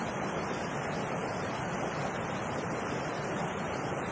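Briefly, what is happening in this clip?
Small mountain creek running over rocks and a little cascade.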